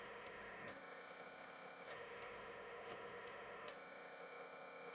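Multimeter continuity beeper sounding a steady high-pitched tone twice, once for just over a second about a second in and again from about four seconds in, as the probes bridge the power supply's output protection diode: the diode is shorted.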